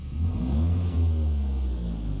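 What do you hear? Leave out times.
Hyundai Avante Sport 1.6 turbo four-cylinder engine idling steadily.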